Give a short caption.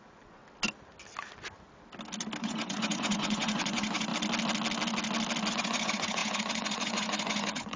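Antique Jones hand-crank sewing machine, approx. 1890s, being cranked and stitching through a paper towel.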